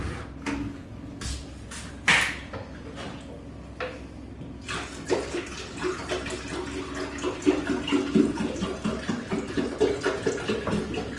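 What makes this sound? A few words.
water pouring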